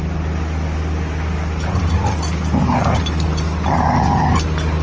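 Schnauzer puppy yipping in a few short, high-pitched yelps during rough play with a bigger dog, starting about two seconds in, the loudest around four seconds. Light clicks and a steady low hum sit beneath.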